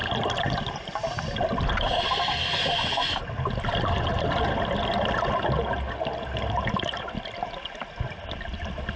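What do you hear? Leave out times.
Scuba diver breathing through a regulator underwater.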